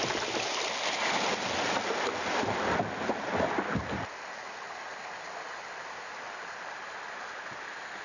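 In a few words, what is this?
stream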